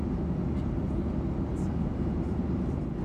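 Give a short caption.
Steady cabin noise of a Boeing 737-800 in flight: an even rumble of engines and airflow, heaviest in the low end.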